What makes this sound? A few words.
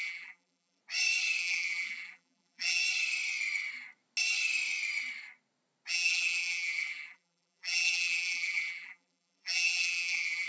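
hawk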